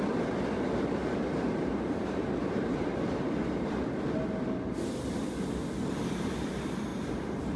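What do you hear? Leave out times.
R46 subway train pulling out of the station and gathering speed, with a steady rumble of motors and wheels.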